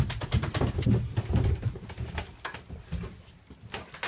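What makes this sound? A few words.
footsteps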